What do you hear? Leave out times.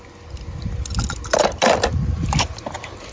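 Small splashes and drips of water with scattered sharp clicks and knocks, as toy cars are handled and dropped into water.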